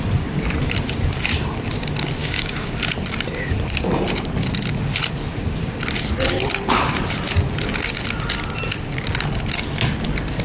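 A plastic 3x3 speed cube being turned by hand: a rapid, irregular run of clicking layer turns that comes in quick bursts with short pauses between them.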